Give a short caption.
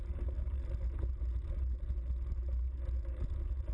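Steady rumble of a vehicle riding along a grassy forest track, with wind buffeting the microphone of the camera mounted on it.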